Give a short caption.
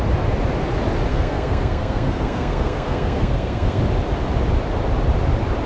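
Surf breaking steadily on a sandy beach, with wind rumbling on the microphone.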